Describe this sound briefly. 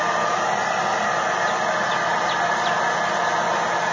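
Handheld hair dryer running steadily, blowing air.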